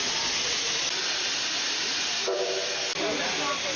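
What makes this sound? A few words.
steam whistle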